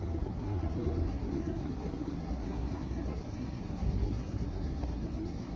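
Meitetsu electric train running along the track: a steady rumble with a low, even hum.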